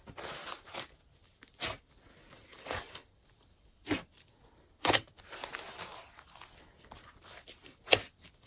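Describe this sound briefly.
Hands squishing and stretching glossy slime.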